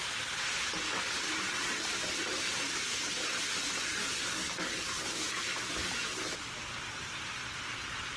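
Oyster sauce, soy sauce and sugar sizzling and bubbling in a hot wok as it thickens, with a spoon stirring and scraping against the pan. The sizzle eases a little near the end.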